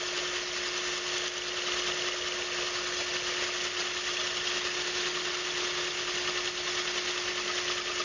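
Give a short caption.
Electric drill running steadily at one pitch, its bit grinding through the wall of a glass bottle under a stream of cooling water poured from a watering-can rose.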